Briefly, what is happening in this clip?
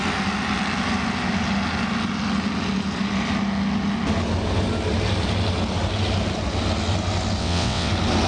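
Several offshore racing powerboats running loud at high throttle as they accelerate past, a steady low engine drone with engine notes sweeping up and down as individual boats go by.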